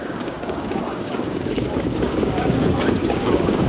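Hoofbeats of a field of harness pacers moving behind the mobile starting gate: a fast, steady patter that grows slowly louder.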